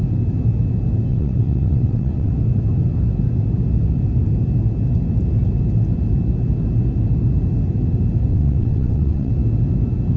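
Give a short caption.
Steady low rumble of an Airbus A330-243's Rolls-Royce Trent 700 turbofans and rushing airflow, heard inside the cabin as the jet climbs after takeoff, with a faint steady whine above it.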